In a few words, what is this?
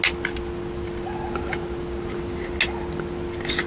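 clock spring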